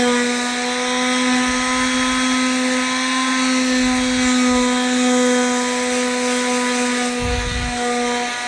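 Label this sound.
palm sander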